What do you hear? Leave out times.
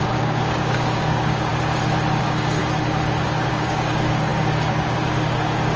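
Steady low machine hum with a few fixed tones, and over it faint, irregular scratchy ticks of a wire whisk stirring a dry powder mix in a plastic tub.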